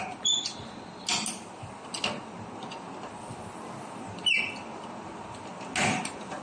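A handful of sharp clicks and taps as wires are worked into circuit-breaker terminals in a metal panel box, the loudest about six seconds in. Two short high chirps, one of them falling in pitch, come about half a second and four and a half seconds in.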